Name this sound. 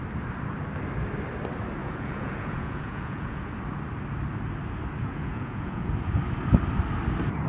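traffic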